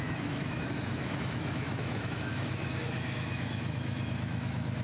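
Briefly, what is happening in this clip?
Long double-stack intermodal freight train rolling past: a steady rumble and clatter of wheels on rail, with thin steady squeals from the wheels.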